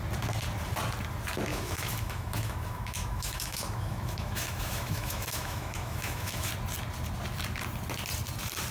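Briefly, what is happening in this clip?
A cat high on catnip rolling and pawing on a rug, its claws and body making irregular scratching and crinkling sounds.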